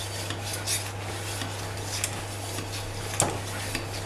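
HD35K high-pressure PCP hand pump being worked in strokes, a short metallic click and hiss of air with each stroke, roughly one a second, as it pushes an air cylinder up toward 300 bar. A steady low hum runs underneath.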